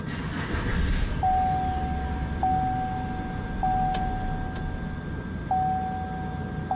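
A truck's starter cranks briefly and the engine catches in the first second or so. Then a dash warning chime dings over and over, about one ding every 1.2 seconds, each ding starting sharply and fading.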